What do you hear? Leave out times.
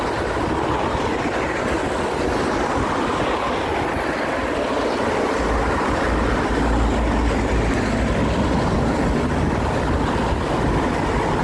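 Steady city traffic noise from cars passing on a wide multi-lane road.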